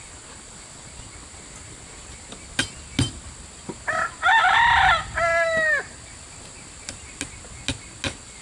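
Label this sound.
rooster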